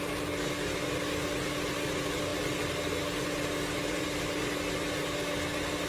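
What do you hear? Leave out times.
Electric mixer running steadily, creaming shortening, sugar and molasses into a thick batter; a constant motor hum.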